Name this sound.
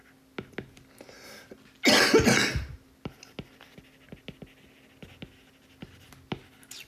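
cough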